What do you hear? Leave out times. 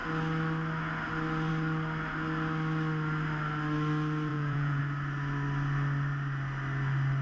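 Twin brushless electric motors and propellers of a radio-controlled Great Planes Catalina PBY, heard up close from on board, whining steadily as two tones at slightly different pitches.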